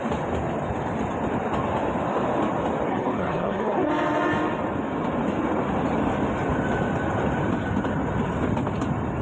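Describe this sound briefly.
Kalka–Shimla narrow-gauge toy train running on the track, a steady rumble and rattle of the carriages.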